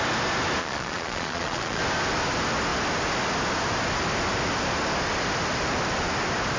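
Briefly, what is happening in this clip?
Shockwave RC jet's model turbine engine running at high power through its takeoff run and climb, heard from a camera mounted on the plane: a high whine over a loud, steady rush of air, the whine dipping and rising in pitch several times with the throttle.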